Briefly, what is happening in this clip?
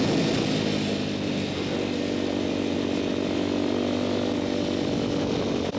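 Motorcycle engine running under way.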